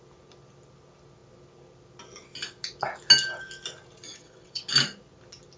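Metal spoon clinking against a soup bowl several times, one clink ringing briefly, in a burst a little past the middle. Before it there is only faint room tone.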